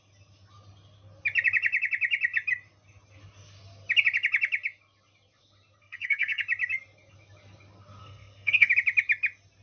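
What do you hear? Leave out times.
Yellow-vented bulbul (trucukan) calling.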